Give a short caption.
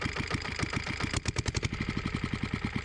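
Lombardini Tipo 520 single-cylinder engine running with a steady beat of firing strokes.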